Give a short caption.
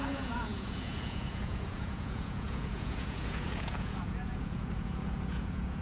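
A machine engine running steadily throughout.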